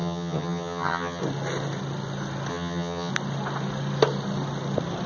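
A steady low hum with a few faint, sharp clicks and soft brief rustles.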